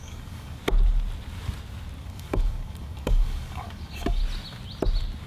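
Hatchet chopping through a raccoon carcass onto a wooden log: about seven dull chops at uneven intervals, each landing with a low thud as the blade hits the wood.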